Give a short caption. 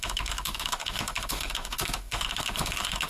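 Fast typing on a Deko Fast Action Keyboard with linear Cherry MX Black switches and PBT keycaps.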